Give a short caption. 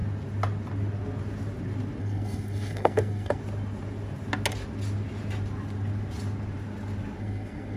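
Steady low hum of kitchen equipment.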